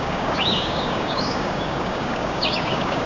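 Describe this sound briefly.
Fast river rapids rushing steadily.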